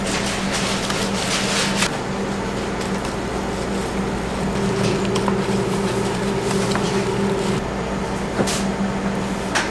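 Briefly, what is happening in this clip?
Steady hum of kitchen machinery, with a few short clicks and knocks from beef ribs being handled and seasoned on a metal tray.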